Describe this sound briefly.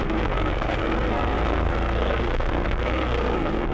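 Trail motorcycle engine running under way, heard from a camera mounted on the bike itself, steady and very loud, close to overloading the microphone.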